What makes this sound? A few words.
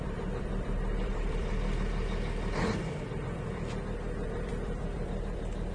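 truck engine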